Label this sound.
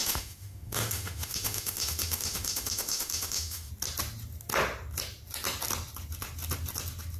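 sandal repair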